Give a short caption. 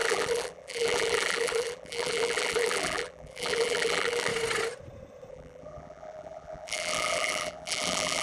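Turning tool cutting into a large wood blank spinning on a lathe, in repeated scraping passes with brief breaks between them over a steady hum.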